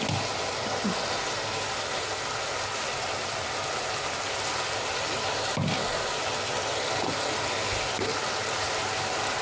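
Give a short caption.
Meat pie filling with potato and carrot simmering and sizzling in a pot on the hob, a steady hiss. A few sharp knocks sound over it.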